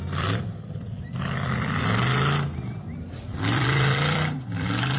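Off-road buggy's engine revving hard in two rising surges as it climbs a dirt slope, each surge with a loud hiss of noise.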